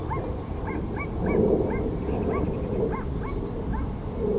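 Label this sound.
dog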